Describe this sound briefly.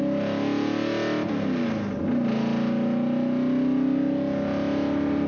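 A vehicle engine running loudly, its pitch repeatedly falling and climbing again as it revs and accelerates.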